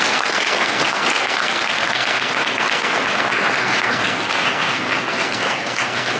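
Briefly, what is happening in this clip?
Audience applauding.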